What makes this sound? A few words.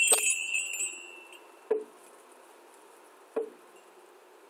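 drum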